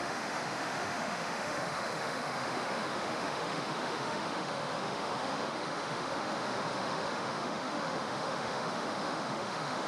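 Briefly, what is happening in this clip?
Spokane River pouring over the Monroe Street Dam spillway and crashing onto the rocks below: a steady, loud rush of falling water.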